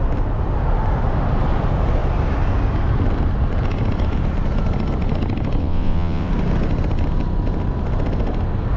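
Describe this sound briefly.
Steady rumble of a moving vehicle, with road and wind noise.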